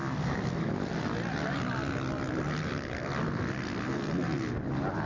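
Motocross dirt bike engines revving up and down as the bikes take a corner and accelerate away, loud and continuous with the pitch rising and falling repeatedly.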